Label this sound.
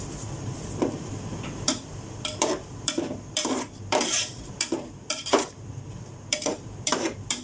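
cooking pot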